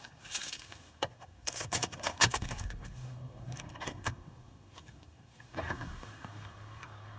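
Car keys jangling and clicking as the ignition key of a BMW E39 is put in and turned, a cluster of sharp jingles and clicks over the first few seconds. About six seconds in, a steady low electrical hum with a faint wavering whine sets in as the ignition switches on, engine not running.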